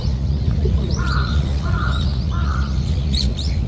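A crow cawing three times in quick succession, with smaller birds chirping throughout. Under it all is a steady low rumble.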